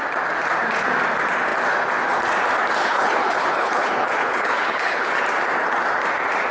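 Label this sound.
applause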